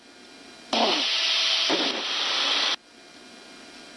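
Burst of police radio static, about two seconds of loud hiss that switches on and off abruptly as a transmission is keyed, with no words made out, over a faint steady background hiss.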